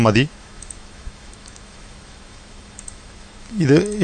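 A few faint computer mouse clicks during a pause in the narration, as layers are switched on and off in an image editor.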